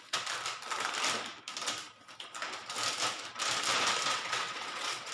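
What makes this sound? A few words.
plastic bag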